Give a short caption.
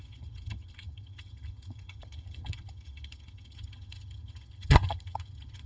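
Underwater crackling and clicking of the sea, heard through a GoPro housing.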